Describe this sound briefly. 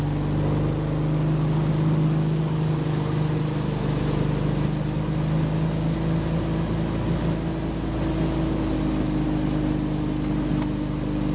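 Ski boat's engine running steadily under load while towing a water skier, with the rush of wind and water.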